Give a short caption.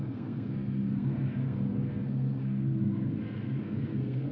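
A film clip's soundtrack.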